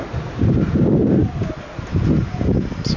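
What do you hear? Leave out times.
A longbow loosing a carbon arrow.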